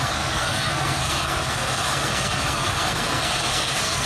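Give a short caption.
Burning matchsticks hissing as the fire spreads through a matchstick model.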